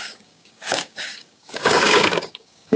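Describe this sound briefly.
Food-preparation sounds. First a knife scrapes the skin off a taro root in a run of separate strokes.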